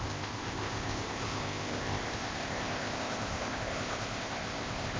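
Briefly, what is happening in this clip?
Floodwater rushing through a swollen creek channel, a steady noisy roar.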